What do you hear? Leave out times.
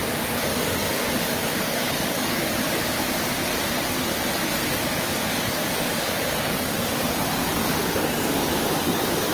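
Fast, muddy river rushing loudly and steadily, with water pouring over the edge of a low road crossing.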